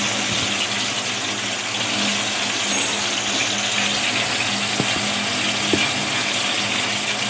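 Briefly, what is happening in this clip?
Marinated chicken and vegetable skewers sizzling steadily on a hot ridged grill pan, with a few sharp clicks of metal tongs against the pan.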